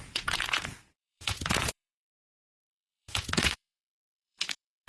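Hard clicking and clacking of small hard tiles knocking and sliding against each other. It comes in short clusters cut apart by dead silence: three busy ones in the first four seconds, then a couple of single clicks near the end.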